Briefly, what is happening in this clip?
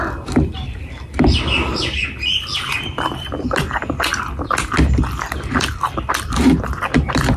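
Close-up chewing and biting of fried semolina puri (suji puri), with many small irregular clicks and smacks.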